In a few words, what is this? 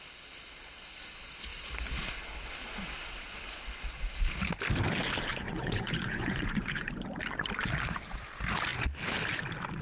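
river rapids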